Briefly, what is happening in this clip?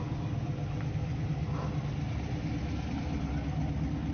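Classic American V8 cars rolling past at low speed one after another, a deep, steady exhaust rumble.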